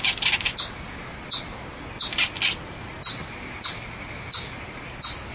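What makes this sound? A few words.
chipmunk, crocodile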